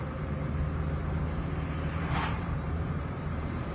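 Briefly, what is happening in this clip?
Car driving at a steady speed, heard from inside the cabin: a steady low engine and road drone with tyre noise.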